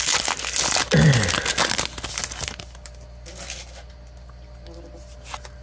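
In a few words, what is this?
foil wrapper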